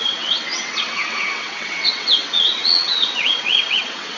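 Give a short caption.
Oriental magpie-robin singing.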